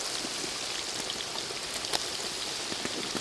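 Food deep-frying in a wok of hot oil: a steady sizzle with many small crackles and pops.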